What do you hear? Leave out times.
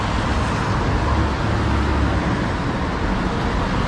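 Steady city road traffic on wet asphalt: a continuous mix of tyre hiss and engine rumble, with no single vehicle standing out.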